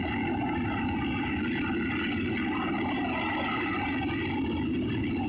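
AV-8 Harrier jump jet's Pegasus turbofan running loud and steady as the jet hovers low, a deep roar with a high whine over it.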